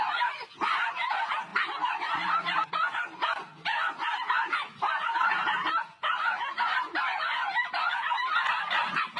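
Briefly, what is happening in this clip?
A litter of puppies yapping, growling and squealing together as they play-fight, a dense high-pitched din with a few short breaks.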